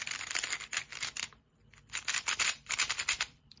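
Moyu WRM V10, a 3x3 magnetic speedcube with a ball core, being turned quickly for its first turns: rapid runs of plastic clicks from the layers, with a half-second pause in the middle. It turns pretty fast and feels a little loose.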